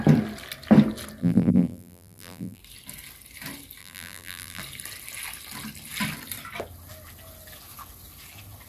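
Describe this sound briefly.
Brittle dried zucchini strips rustling and crackling as they are handled and pressed into a steel pot.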